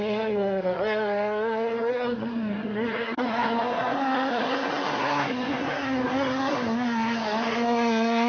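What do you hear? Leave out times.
Rally cars on a tarmac special stage passing one after another, engines revving high and rising and falling in pitch as they change gear, brake and accelerate through the corners.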